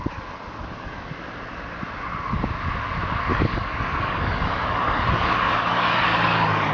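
A car driving along the road and passing close by: its tyre and engine noise grows to a peak about five and a half to six and a half seconds in, then eases off.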